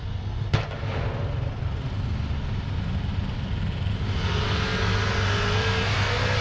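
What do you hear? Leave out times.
Drag-race car engines rumbling low.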